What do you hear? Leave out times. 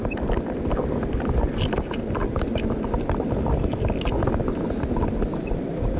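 Fishing magnet being dragged across the riverbed: a continuous scraping rumble with many small clicks and knocks.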